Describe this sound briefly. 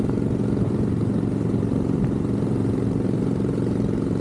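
Harley-Davidson Sportster 1200's V-twin engine running while the motorcycle cruises on the road.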